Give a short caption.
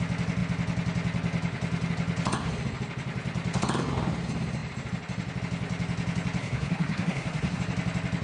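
Predator 212cc Ghost single-cylinder four-stroke kart engine idling steadily.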